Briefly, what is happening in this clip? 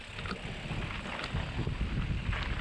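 Wind buffeting the microphone and bicycle tyres rolling over a dirt singletrack on a mountain-bike descent, with short clicks and rattles from the bike over bumps.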